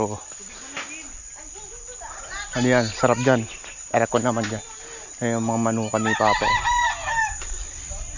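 A rooster crowing once near the end. Before it, a man's voice repeats a short syllable over and over, all over a steady high insect buzz.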